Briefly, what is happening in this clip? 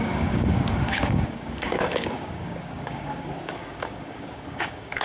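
Cordless drill/driver motor running steadily under the trigger.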